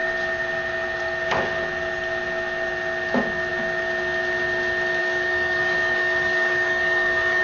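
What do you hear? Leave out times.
Drill press driving a nine-spindle multiple-spindle drilling head at its slowest speed, a steady whine in several pitches as the nine bits drill through hard plastic.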